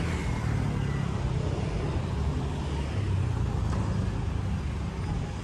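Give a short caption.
Street traffic: car and motor scooter engines running and passing in a continuous low rumble.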